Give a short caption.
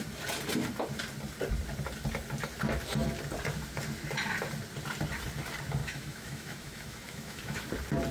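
Kitchen utensils and dishes clattering.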